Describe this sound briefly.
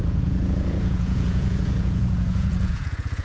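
Off-road motorcycle engine running at steady revs.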